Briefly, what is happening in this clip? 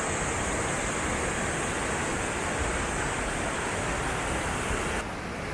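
Rushing water of the Bow River, a steady wash of noise.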